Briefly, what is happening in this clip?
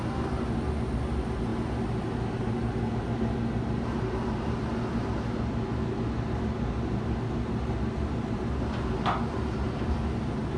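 Steady low mechanical hum inside a riding Ferris wheel gondola.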